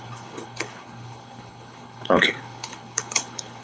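A few separate computer keyboard keystrokes and clicks, spaced out, as copy-and-paste shortcuts are pressed.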